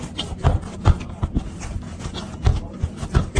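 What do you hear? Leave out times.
Hands patting, slapping and rolling soft flour dough into balls against a floured metal bowl.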